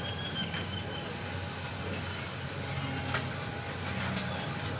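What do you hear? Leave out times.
SRT 4000-series GE diesel locomotive running steadily at low speed while shunting a train of tank wagons, with a few sharp clanks and faint high wheel squeals.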